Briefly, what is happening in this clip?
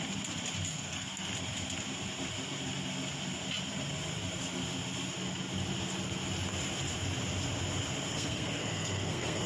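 A motor or engine running steadily, with a few faint light clicks.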